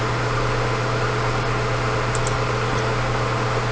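Steady low hum, with a couple of faint computer mouse clicks about halfway through.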